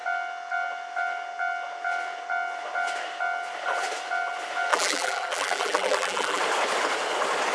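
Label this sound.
train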